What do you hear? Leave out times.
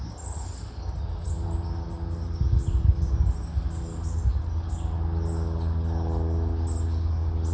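Outdoor ambience.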